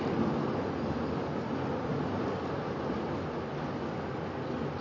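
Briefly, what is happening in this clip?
Steady, loud roar of a violent EF5 tornado and its winds, an even rushing noise with no separate bangs.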